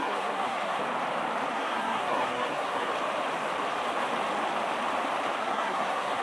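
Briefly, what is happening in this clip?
Small rocky stream rushing and splashing over boulders, a steady even rush of water that eases off a little in the later part.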